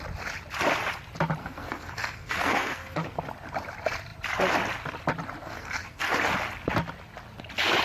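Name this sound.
bucket bailing water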